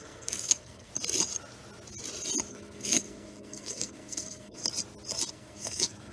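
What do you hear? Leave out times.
X-Acto knife blade drawn across wet sand-topping concrete, carving strata lines.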